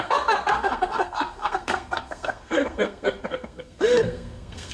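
A person laughing in a long run of quick ha-ha's, ending with a short rising-and-falling vocal sound about four seconds in.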